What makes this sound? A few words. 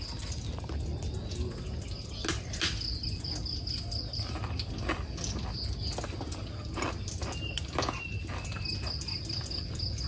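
insects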